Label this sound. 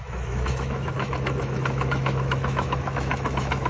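bulldozer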